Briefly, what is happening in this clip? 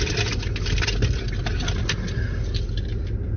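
Car running at low speed, heard from inside the cabin as a steady low rumble, with a few sharp clicks and brief rattles.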